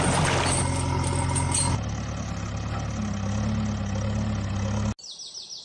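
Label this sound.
engine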